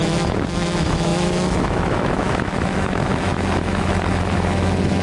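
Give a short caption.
Multirotor drone's electric motors and propellers buzzing steadily, recorded from the drone itself with wind noise on the microphone. The pitch shifts slightly now and then as the motors change speed.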